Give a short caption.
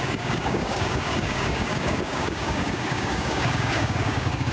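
Motorcycle engine running steadily, heard from the rider's seat.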